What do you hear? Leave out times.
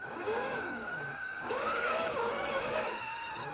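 Electric motor and gearbox of an RC scale crawler whining as it creeps over rocks, the pitch rising and falling with the throttle.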